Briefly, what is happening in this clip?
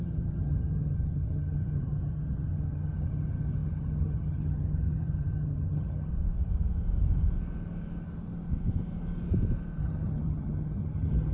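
Wind buffeting the action camera's microphone in uneven low gusts, over a steady low engine drone from the parasail tow boat below.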